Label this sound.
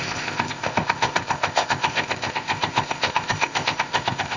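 motorcycle engine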